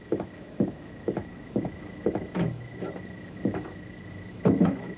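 Footsteps on a hard floor, about two a second, with a louder double knock near the end.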